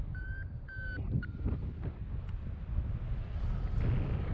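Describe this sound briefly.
Wind rushing steadily over the microphone of a paraglider pilot's harness-mounted camera in flight.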